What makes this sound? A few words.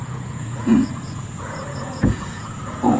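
rooster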